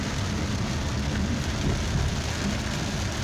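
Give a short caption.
Heavy rain drumming steadily on a car's roof and windshield, heard from inside the cabin, over the low hum of the car's running engine.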